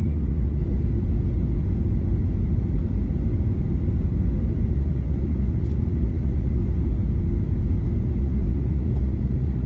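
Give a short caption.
Steady low roar inside the cabin of a Boeing 737-800 descending on approach with flaps extended: airflow over the fuselage and the hum of its two CFM56-7B engines, heard from a seat behind the wing.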